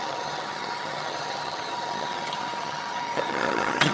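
Steady faint electrical hiss with a thin, constant whine from the running plasma-generator kits on the bench. A faint click or two comes near the end, from the glass lamp being handled.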